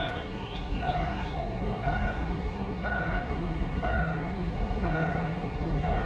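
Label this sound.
train warning signal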